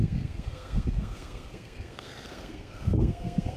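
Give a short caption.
Wind buffeting a wearable camera's microphone in irregular low gusts, five or six of them.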